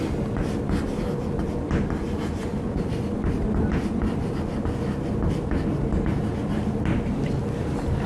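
Chalk writing on a chalkboard: a faint scatter of short taps and clicks as letters are written, ending near the end.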